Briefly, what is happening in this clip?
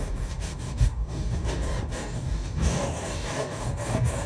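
A cloth rubbing faintly over a refrigerator's door handles and door, in quick repeated wiping strokes.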